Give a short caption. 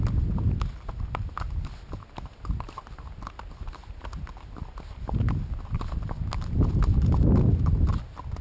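Horse's hooves clip-clopping on a gravel track, heard close from the saddle, with repeated surges of low rumble.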